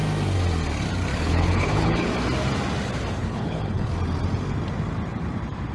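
Car engine running just after a push-button start, a deep rumble that swells about one and a half seconds in and slowly eases off.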